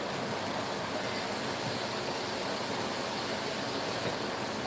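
Chicken back pieces sizzling steadily as they fry in a pan.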